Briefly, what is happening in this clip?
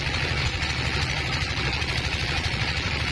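Sawmill band saw running steadily while sawing a beam of very hard timber: a constant low hum with a steady hiss above it, unbroken throughout.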